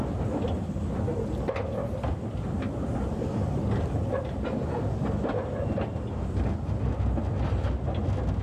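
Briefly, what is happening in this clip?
Narrow-gauge railway vehicle running along the track: a steady running noise with irregular clicks and knocks from the wheels on the rails.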